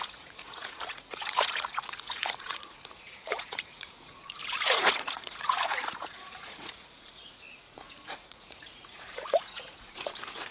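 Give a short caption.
Water sloshing, trickling and splashing irregularly as hands rinse food in stream water.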